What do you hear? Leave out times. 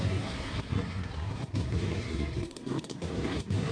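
Aerial fireworks shells bursting overhead in quick succession: a loud, continuous barrage of booms and crackle.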